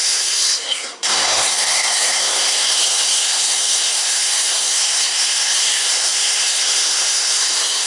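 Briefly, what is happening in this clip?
Makita cordless track saw cutting 3/4-inch plywood along its guide rail: a steady motor whine with the blade in the wood.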